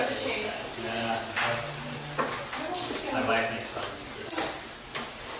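A person talking in a roomy hall, with a sharp knock about four seconds in and a few fainter clicks.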